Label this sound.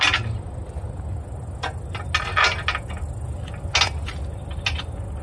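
metal track rails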